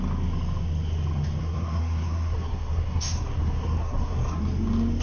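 Diesel engine of a single-decker bus running steadily, heard from inside the passenger saloon, with two short hisses of compressed air from the air brakes, about three and five seconds in.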